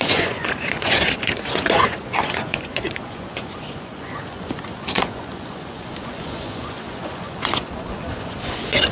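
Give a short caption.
Scattered light clinks and clatter of crab curry being served: crab pieces and a utensil knocking against a black iron cooking pan.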